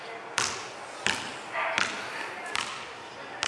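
A series of sharp knocks, five in all, at about one every three-quarters of a second, each with a short ringing tail.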